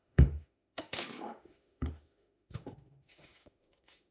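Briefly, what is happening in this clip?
Plastic box grater being handled and set down on a chopping board.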